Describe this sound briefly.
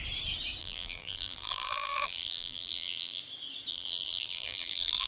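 Dense chorus of songbirds chirping continuously.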